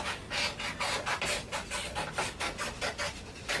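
Scissors cutting a thin strip from a sheet of paper: a faint, quick run of snips, several a second.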